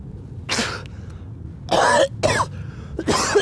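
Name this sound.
cough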